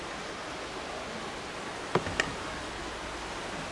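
Steady rushing of water inside a river lock chamber, with two sharp knocks about two seconds in.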